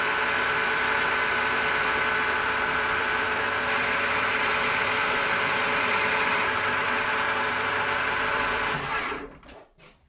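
Metal lathe running, turning the freshly relined motorcycle brake drum hub against the cutting tool with a steady machining whine. The lathe winds down and stops about eight and a half seconds in, followed by a few faint clicks.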